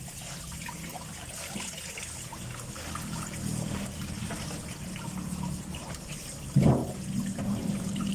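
Tap water running into a steel pot while a hand swishes and splashes pieces of milkfish about in it, rinsing them. A single brief, loud knock about six and a half seconds in.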